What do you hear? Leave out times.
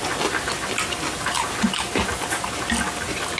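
Close-up eating sounds of spicy cold mixed noodles and boneless fried chicken: many small wet chewing smacks and chopstick clicks on plates.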